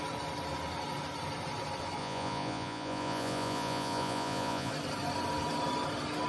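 Metal lathe running and turning the outside of a metal compressor gas-jacket sleeve, a steady machine hum with a constant whine, getting slightly louder about three seconds in.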